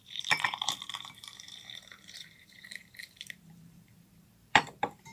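Hot water poured from a small copper pot into a glass mug for about three seconds, with ginger pieces sliding in with it. Two sharp clinks follow near the end.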